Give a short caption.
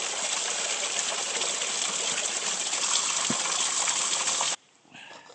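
Nylon bivy bag and sleeping bag rustling and crinkling in irregular bursts as they are handled and laid out.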